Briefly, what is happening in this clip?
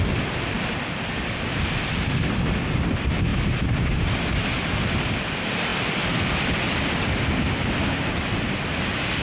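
Strong wind and heavy surf: a rough sea breaking against a rocky shore, with gusts of wind across the microphone swelling and easing irregularly.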